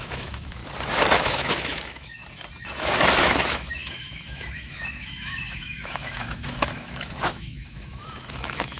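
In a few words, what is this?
dry leaves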